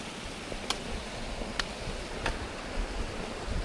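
Steady rush of a small mountain stream flowing out of the lake, with three sharp clicks about a second apart.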